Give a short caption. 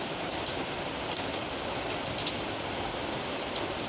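Steady rain, an even hiss with scattered light ticks.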